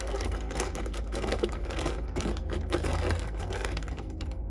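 Clear plastic bag holding a new clutch plate kit crinkling as it is handled, in quick irregular crackles that ease off near the end.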